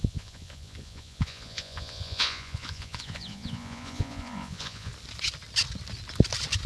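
A calf bawling: a faint short call, then one long call of about a second and a half that rises a little and drops off at the end. A brief rush of noise at the very start and a few sharp knocks are scattered through, the loudest about six and a half seconds in.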